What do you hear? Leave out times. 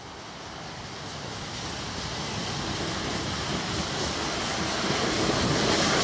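R707, a Victorian Railways R class 4-6-4 steam locomotive, gives a short whistle blast of several notes at once.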